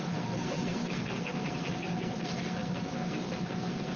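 A goldendoodle panting softly through an open mouth, a faint quick rhythm of breaths that fades out near the end.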